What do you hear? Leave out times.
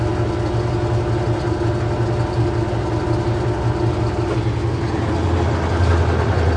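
GE top-loading washing machine in its spin cycle, the drum and agitator spinning fast with a steady motor hum.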